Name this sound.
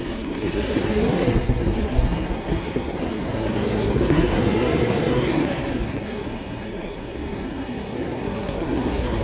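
ocean waves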